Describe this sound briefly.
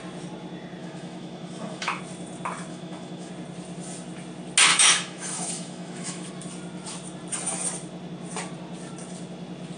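Bowls clinking on a tray and a wooden spatula knocking against a bowl and a wok as ingredients are tipped in. There is a handful of short sharp clatters.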